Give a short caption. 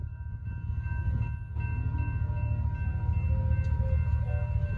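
Railroad crossing signal bells ringing steadily as the crossing gates rise after the train has cleared, over a continuous low rumble.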